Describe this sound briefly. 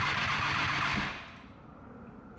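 2008 Triumph Daytona 675 three-cylinder engine being cranked by its electric starter, turning over with a fast, even pulse but not catching.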